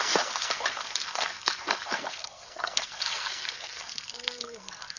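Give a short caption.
Irregular splashing and trickling of water.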